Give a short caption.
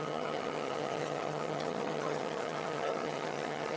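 Model trains running on the layout.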